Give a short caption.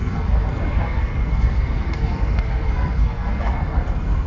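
Indistinct distant voices calling out across an open field over a steady low rumble of outdoor background noise, with a few faint knocks.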